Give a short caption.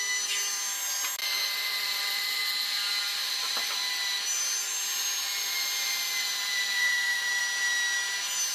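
A compact trim router whines at high speed as it cuts into a thick wooden slab, its pitch dipping slightly now and then under load.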